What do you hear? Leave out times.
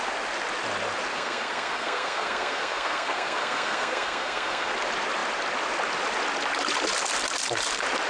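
River water rushing steadily over a riffle.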